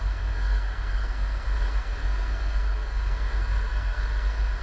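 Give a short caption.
A vehicle driving on a road, recorded from a camera mounted on it: a loud, steady rumble heavy in the low end.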